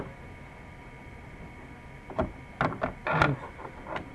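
Several sharp clicks and knocks, one shortly after the start and then a cluster from about two to three and a half seconds in, the loudest about three seconds in. A steady high hum runs underneath.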